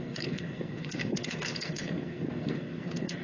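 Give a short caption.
Small metal tools and parts clicking and clinking irregularly as they are handled.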